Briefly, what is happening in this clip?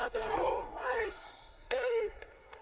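A football team's players shouting together during pregame warm-up.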